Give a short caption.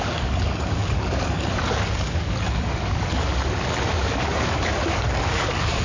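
Wind buffeting the microphone with a steady low rumble, over small sea waves washing against shoreline rocks in slow surges.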